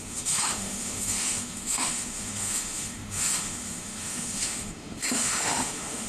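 Metal spoon mixing crisp thin poha chivda in a glass bowl: the spoon scrapes and clinks against the glass and the dry flakes rustle, in separate strokes every second or so.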